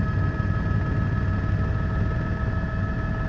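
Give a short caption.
Helicopter running overhead: a steady low rotor and engine rumble with a constant high turbine whine over it.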